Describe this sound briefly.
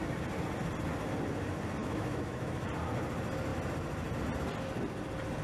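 Paris Métro trains running through a station: steady wheel-on-rail rumble with the whine of the traction motors.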